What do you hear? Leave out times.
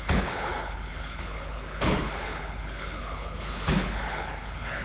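9 kg medicine ball thudding against the wall target in repeated wall-ball throws.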